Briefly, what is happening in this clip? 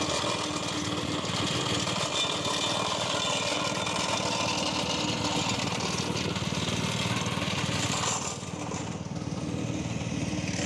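Vibratory plate compactor's small petrol engine running steadily as the plate compacts sandy ground.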